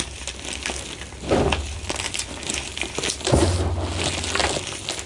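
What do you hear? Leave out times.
Hands squeezing and crushing soft, crumbly reformed gym chalk.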